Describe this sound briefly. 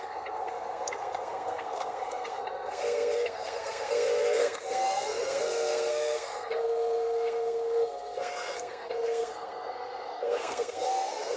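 Small electric motors of a radio-controlled toy wheel loader whining in short spurts, starting and stopping, with quick rising whines as they speed up.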